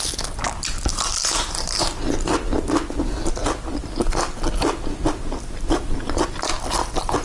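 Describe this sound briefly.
A person chewing and crunching food close to a clip-on microphone, fresh lettuce and cucumber eaten with steamed chicken, as many small crisp clicks.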